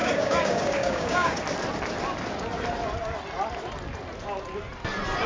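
Ambient sound of a football ground: scattered voices of players and spectators calling out, with no commentary. The sound changes abruptly about four and a half seconds in, at an edit.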